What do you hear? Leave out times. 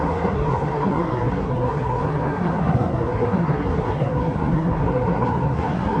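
Interior of a Kawasaki–Nippon Sharyo C751B metro train running at speed: a steady rumble of steel wheels on rail, with a faint whine from its Fuji Electric IGBT-VVVF traction drive.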